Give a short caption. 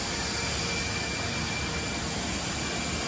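Steady aircraft turbine noise on an airport apron: a constant high whine over a broad, even rumble, with no single event standing out.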